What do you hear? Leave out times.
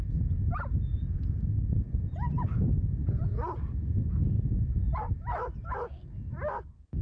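Dogs yelping and whining in short, pitched calls: one.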